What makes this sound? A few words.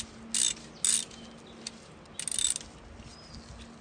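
ratchet wrench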